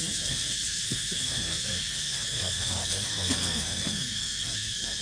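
Steady, high-pitched chorus of insects droning without a break.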